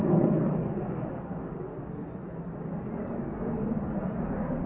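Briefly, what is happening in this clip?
Jet noise from an F-15's twin turbofan engines as it flies its display.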